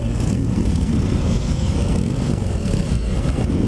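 A 2020 Harley-Davidson Road King Special's Milwaukee-Eight 114 V-twin idling steadily with the bike standing still, a low, even engine sound.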